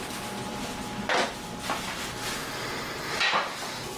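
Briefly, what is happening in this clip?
Kitchen utensils and dishes knocking and clinking, with about five separate sharp knocks.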